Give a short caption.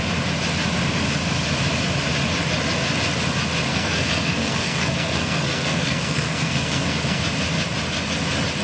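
John Deere 45 self-propelled combine running as it harvests wheat: the engine and threshing machinery make a steady, loud mechanical drone.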